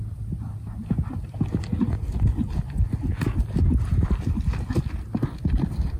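Hoofbeats of a Percheron cross horse cantering on arena sand, a run of dull thumps, with a heavier landing thud from a jump near five and a half seconds in.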